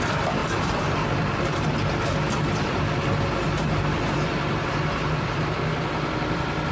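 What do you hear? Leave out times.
Earthquake-simulator truck's shaking platform running: a steady mechanical hum with scattered knocks and rattles.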